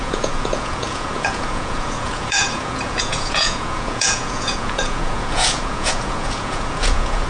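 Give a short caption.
Spatula scraping and tapping against a glass mixing bowl as crumb crust mixture is scraped out into a cake pan, with several sharp clinks.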